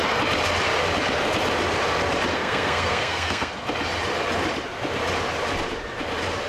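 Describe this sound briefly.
An electric train passing over a level crossing, its wheels clattering over the rail joints. As it dies away, the crossing's warning bell is heard ringing in even, repeated strokes.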